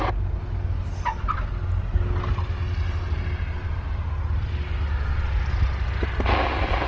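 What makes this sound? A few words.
radio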